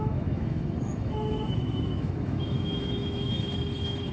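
Steady street traffic rumble with vehicle horns: a short honk at the start, another about one and a half seconds in, then a longer horn held for nearly two seconds.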